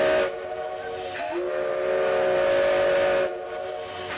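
C11 steam locomotive's whistle sounding a chord of steady notes in two blasts: one cutting off about half a second in, then a longer blast of about two seconds, with steam hissing between.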